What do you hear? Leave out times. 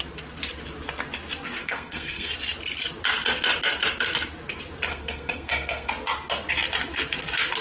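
A paper sachet of strawberry jelly powder being handled over a saucepan: crinkling and rustling as it is shaken out.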